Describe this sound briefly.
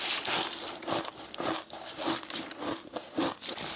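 Crushed ice crunching as it is bitten off in mouthfuls.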